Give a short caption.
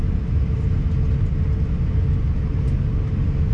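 Cabin noise of an Airbus A350-1000 taxiing on the ground: a steady low rumble from its idling Rolls-Royce Trent XWB engines and rolling airframe, with a steady hum held at one pitch.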